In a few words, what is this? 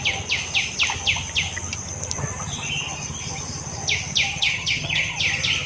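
bird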